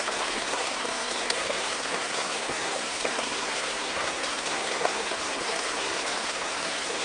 Lithuania, Utena, at the fallen branches